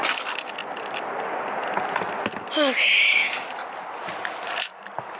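Rustling and knocking of a handheld camera and clothes as someone climbs into a car, with scattered sharp clicks and a louder rustle about three seconds in; the outside background drops suddenly just before the end.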